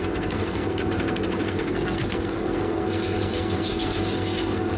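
Dried chopped garlic shaken from a spice jar onto sweet potato wedges on aluminium foil: a light, rapid rattling patter of granules, busiest from about three to four and a half seconds in, over a steady low hum.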